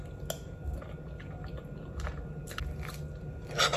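A person quietly chewing a mouthful of soft tres leches sponge cake, with faint wet mouth clicks and smacks every half second or so.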